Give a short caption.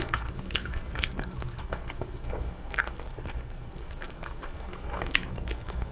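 Close-miked eating: spicy braised beef feet being bitten and chewed off the bone, with many short, sharp wet clicks over a steady low hum.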